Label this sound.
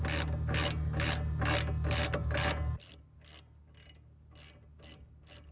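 ratchet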